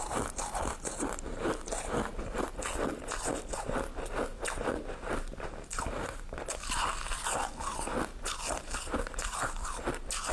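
Biting and crunching into a hard, frosty pink crystalline slab, with many sharp crunches in quick succession and chewing between them.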